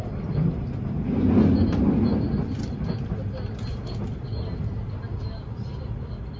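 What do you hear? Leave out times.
Steady low rumble and running noise of the Kintetsu Hinotori (80000 series) electric express train travelling at speed, heard inside the passenger cabin.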